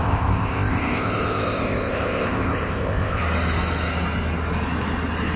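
Steady low drone of an idling truck engine, with road noise from the highway mixed in.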